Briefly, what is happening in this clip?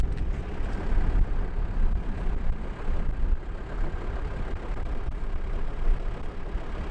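Recovery truck's engine running steadily under load, a loud continuous low rumble, as its crane boom hauls a stuck motorhome toward the road.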